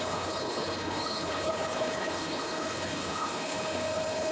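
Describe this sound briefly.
AXYZ Woodworker CNC router spindle running as it cuts a wooden sheet: a steady whine over a steady rushing noise from the cutting and the dust extraction.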